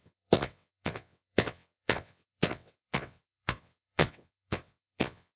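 Footsteps on a concrete alley, evenly spaced at about two steps a second, each a short sharp knock with near silence between.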